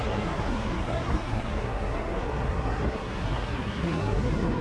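Loud wind buffeting the microphone, over the steady wash of ocean surf.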